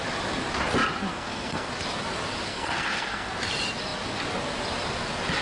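Bare-hand chops breaking red clay bricks on a concrete bench: about five sharp cracks and knocks spaced a second or two apart, over a steady background hiss.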